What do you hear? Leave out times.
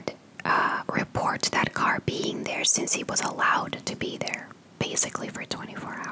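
A woman whispering close to the microphone, her speech broken by small, sharp mouth clicks.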